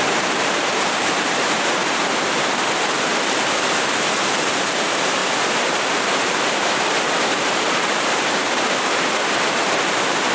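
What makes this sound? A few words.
dam spillway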